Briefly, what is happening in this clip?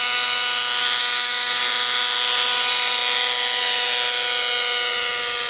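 Align T-Rex 600 nitro RC helicopter in forward flight: its O.S. 55 glow engine and rotors run at a steady high pitch.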